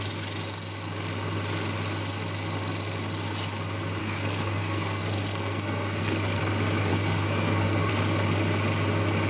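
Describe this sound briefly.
Electric wood lathe switched on and running with a steady hum.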